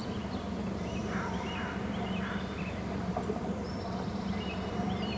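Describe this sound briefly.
Birds calling.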